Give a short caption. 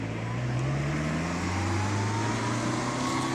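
A motor vehicle driving past.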